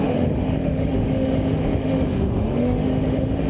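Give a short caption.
ATV engine under way on a dirt trail, heard from a camera mounted on the quad itself.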